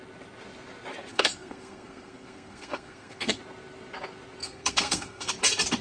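Scattered sharp metallic clicks and clinks as a hand works over the aluminum part in the Tormach 440 mill's vise, clearing chips, most frequent about four and a half to five and a half seconds in, over a steady low hum.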